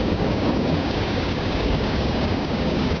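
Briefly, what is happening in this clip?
Thunder rumbling through a violent thunderstorm, with heavy rain.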